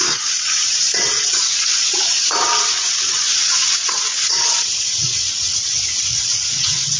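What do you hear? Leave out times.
Sliced onions hitting hot oil in a steel wok.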